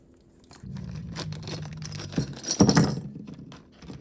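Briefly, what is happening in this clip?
Small clear plastic jewelry bag crinkling and rustling as it is handled and opened, with scattered light clicks.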